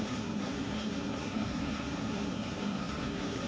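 Steady machine running noise: a constant hum with an even hiss over it, unchanging throughout.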